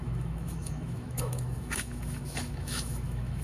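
Plastic tent clips being snapped onto a tent pole by hand: one sharp click about one and a half seconds in, fainter clicks later, and handling noise between.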